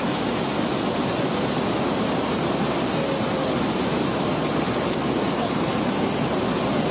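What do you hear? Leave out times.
Cobblestones pouring and sliding down a pile in one continuous rush of many stones, a loud steady noise without breaks or single distinct knocks.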